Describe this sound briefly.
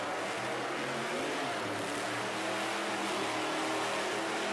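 Monster truck engine revving hard, its pitch rising and falling as the truck drives and turns.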